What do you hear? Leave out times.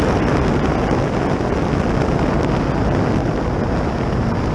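Thunder Roadster race car's engine at full throttle, heard from onboard; its pitch climbs again and again through the gears.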